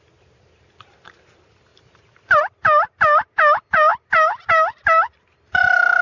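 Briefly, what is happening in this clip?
Turkey call yelping.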